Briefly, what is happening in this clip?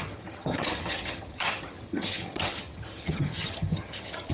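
A chocolate Labrador and a small white dog play-fighting.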